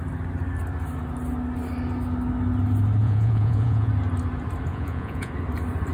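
A low engine hum that swells louder about two and a half seconds in, then fades back after about a second and a half.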